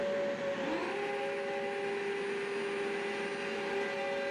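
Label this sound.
router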